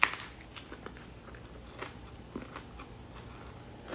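Bite into a crisp lettuce wrap with a sharp crunch just after the start, followed by soft, scattered crunches of chewing.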